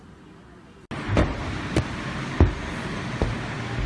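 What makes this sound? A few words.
football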